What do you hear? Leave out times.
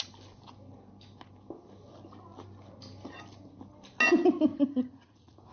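Eating sounds from biting and chewing corn on the cob, with scattered small clicks and clinks over a steady low hum.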